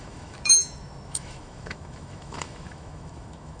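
A single sharp metallic clink with a short bright ring about a second in, followed by a few faint clicks, as small metal parts from the unicycle crank and hub are handled.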